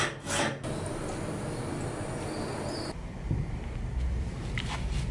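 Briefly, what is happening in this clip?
Tap water running and splashing in a stainless steel sink as a rust-cleaned mortise chisel is washed, amid short clips of the chisel being handled in a plastic bottle of rust-remover liquid and laid on a workbench. Sharp knocks and clatter throughout.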